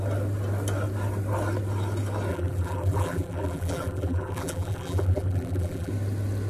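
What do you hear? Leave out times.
Rice frying in hot oil in a stone-coated pot, stirred with a slotted spatula: a steady sizzle with scattered scrapes and taps of the spatula against the pot, over a steady low hum.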